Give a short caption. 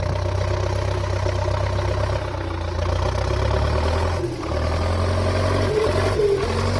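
Zetor 50 Super tractor's four-cylinder diesel engine running under load as it tows a trailer loaded with peat across a meadow.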